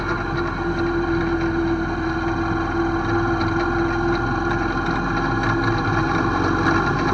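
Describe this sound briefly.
Engine of the motor vehicle being ridden in, running steadily as it drives along a concrete road, with road noise. The hum holds level with no pauses.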